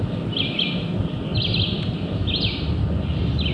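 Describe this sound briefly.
A bird calling over and over.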